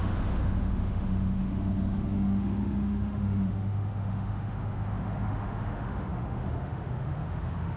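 Street traffic: a passing car's engine hum and tyre noise close by, steady for about four seconds and then fading, over continuous road noise.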